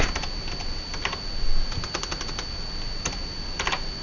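Computer keyboard keys tapped in a scattered run of short clicks as a word is typed.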